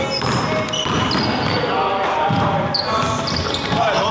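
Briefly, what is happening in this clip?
Basketball game in a gymnasium: a ball dribbling on the hardwood floor with sharp repeated bounces, mixed with players' scattered shouts and calls in the echoing hall.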